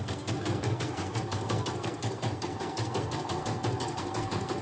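CNY portable computerised embroidery machine stitching: a rapid, even clatter of the needle, about nine stitches a second, with a steady motor whine underneath. It is running after its motor, rotary hook and bobbin case have been replaced.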